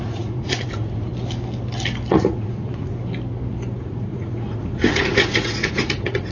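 A few light clicks and taps, then about a second and a half of rapid crinkling and rustling of a plastic snack wrapper being handled, over a low steady hum.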